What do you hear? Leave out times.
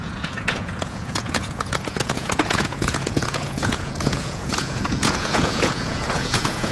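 Inline skate wheels rolling over skatepark concrete.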